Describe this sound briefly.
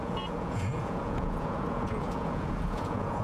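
Steady road, tyre and engine noise inside a car's cabin at expressway speed.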